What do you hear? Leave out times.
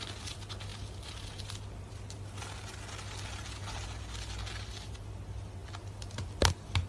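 Chipmunk tearing and crumpling toilet paper with its teeth and paws: soft papery rustling and crinkling that comes and goes, over a steady low hum.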